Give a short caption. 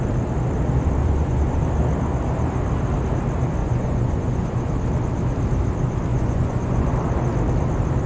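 Steady distant hum of city traffic on a quiet street, with a continuous high, finely pulsing trill above it.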